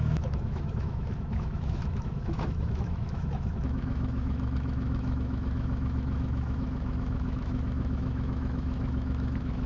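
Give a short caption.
Boat motor running steadily at low trolling speed, a low even drone.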